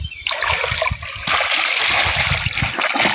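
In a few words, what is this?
fish splashing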